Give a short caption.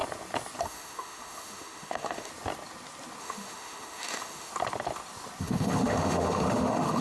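Scuba diver breathing through a regulator underwater.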